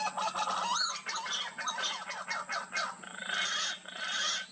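Pink-necked green pigeons calling from a treetop: a jumble of short clicking and croaking notes, a quick rising whistle about half a second in, and harsher rasping calls near the end.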